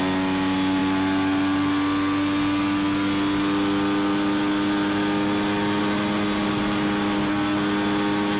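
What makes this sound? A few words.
car engine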